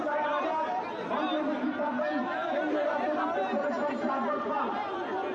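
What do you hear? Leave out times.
Several people talking over one another in steady, continuous chatter.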